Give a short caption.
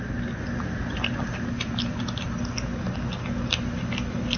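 A kitten chewing dry kibble from a steel bowl.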